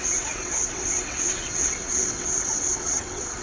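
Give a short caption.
Insects calling together.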